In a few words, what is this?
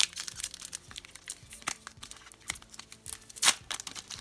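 card pack wrapper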